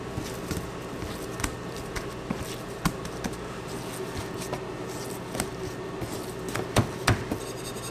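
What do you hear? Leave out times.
Steady hum of commercial kitchen equipment.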